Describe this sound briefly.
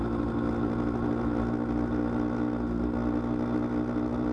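Engine of the vehicle being ridden, running steadily at cruising speed.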